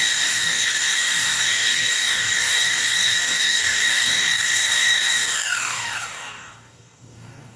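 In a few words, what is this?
milling machine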